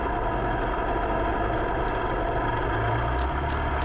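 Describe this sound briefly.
A vehicle engine running steadily, a loud low drone that swells and eases a little, with scattered light clicks or rattles over it.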